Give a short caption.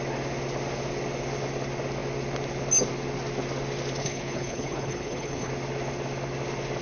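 Steady drone of a Sprinter diesel railcar's engine and running gear heard from inside the passenger car while it runs along the line. A few short sharp clicks stand out.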